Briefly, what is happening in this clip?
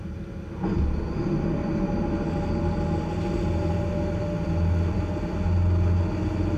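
Lobster boat's engine running.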